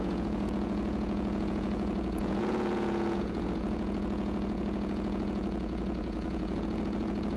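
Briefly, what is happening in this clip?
Aprilia RSV4 Factory V4 engine idling through an SC-Project CRT exhaust, heard loud and close. Its revs rise and fall a few times in short throttle blips.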